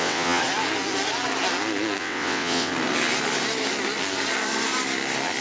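Engines of several racing quads (ATVs) revving hard, their pitch wavering up and down with the throttle as they ride over the jumps and corners.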